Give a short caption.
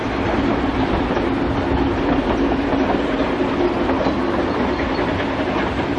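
Ffestiniog Railway narrow-gauge double Fairlie steam locomotive hauling a train of coaches, a steady running noise with clickety-clack of the wheels over the rail joints.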